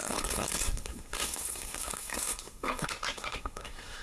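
A tarot deck riffle-shuffled on a table: a dense rapid flutter of cards in the first second, then softer rustles and taps as the deck is gathered and squared.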